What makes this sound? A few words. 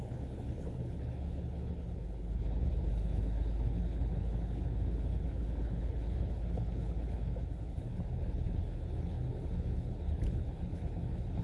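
truck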